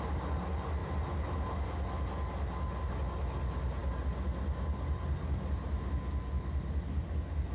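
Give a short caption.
Norfolk Southern diesel locomotives passing close with a deep, fast engine throb.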